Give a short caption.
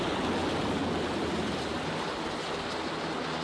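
Navy MH-60 Seahawk helicopter hovering low, a loud steady noise of rotor and rotor wash.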